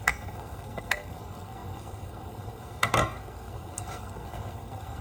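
Tomato and loofah chunks stir-frying with a steady sizzle in an enamelled cast-iron pot, with a few sharp knocks as the pieces are tipped in and stirred with wooden chopsticks; the loudest knocks come about three seconds in.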